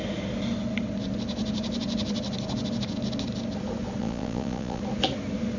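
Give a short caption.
Ballpoint pen scratching faintly on drawing paper in quick hatching strokes, in spells with short pauses, with a few light ticks.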